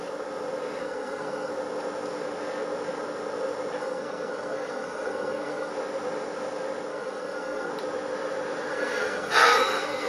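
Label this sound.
hum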